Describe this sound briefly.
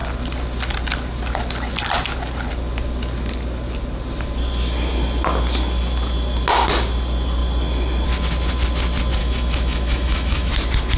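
Whisk stirring cheesecake batter in a glass bowl with a few light clicks.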